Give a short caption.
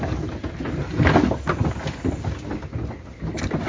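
Goats eating silage at wooden pen troughs.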